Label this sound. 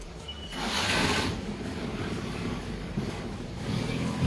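car engine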